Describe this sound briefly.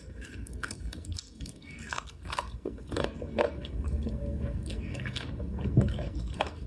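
Close-miked eating sounds: chewing and biting into curried chicken leg and rice eaten by hand, with many quick wet mouth clicks throughout.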